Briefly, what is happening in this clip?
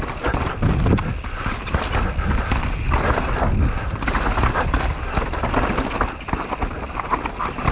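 Mountain bike descending a rough, rocky trail: a continuous rush of wind on the microphone and tyres rumbling over dirt and rock, with frequent knocks and rattles as the bike hits stones.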